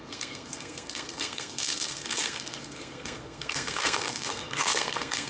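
Plastic cellophane wrapper of a Panini Mosaic cello pack of trading cards being crinkled and torn open by gloved hands. The crinkling starts about one and a half seconds in and grows louder, with the loudest crackles near the end.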